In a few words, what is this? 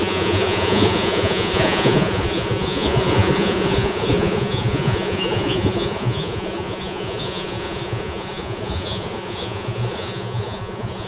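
background rumble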